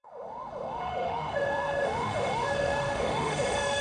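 An emergency siren wailing in fast, even rise-and-fall sweeps, about two and a half a second. It fades in quickly at the start.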